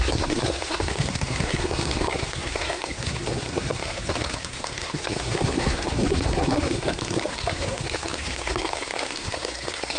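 Rain falling steadily, a dense crackling patter.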